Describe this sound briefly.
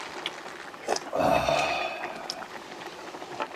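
People eating hot kimchi stew: spoons knock and scrape against a metal pot in scattered clicks.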